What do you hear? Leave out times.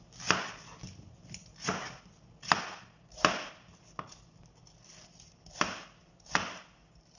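Kitchen knife cutting through watermelon and knocking on a plastic cutting board.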